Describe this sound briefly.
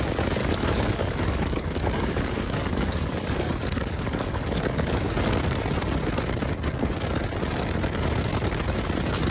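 Steady rush of wind and road noise from a car driving along at speed, heard from the passenger side of the car, with no breaks.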